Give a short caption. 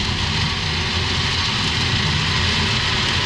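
Cat 299D3 compact track loader's diesel engine running as the machine drives over and grades loose limestone gravel.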